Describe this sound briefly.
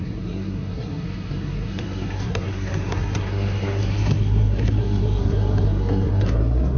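A car driving slowly past.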